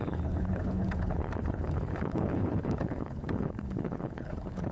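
Ride noise picked up by a camera mounted on a moving bike: wind and road rumble with a steady low hum, broken by many quick rattling clicks.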